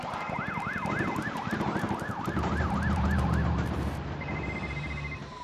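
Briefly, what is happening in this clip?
Emergency-vehicle siren in fast yelp mode.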